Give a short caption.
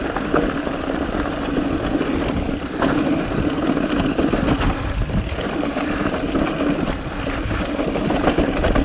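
Mountain bike rolling fast down a rough dirt trail: a steady tyre and wind noise with a low hum and many small knocks and rattles over bumps.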